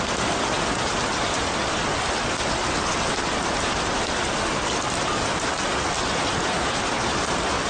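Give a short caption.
Steady rain, an even hiss with scattered small drop ticks throughout.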